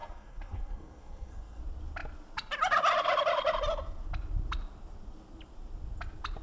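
White domestic tom turkey in strut display gobbling: the end of one gobble right at the start, then a full rapid, warbling gobble of a bit over a second about two and a half seconds in. Scattered sharp clicks come between the calls.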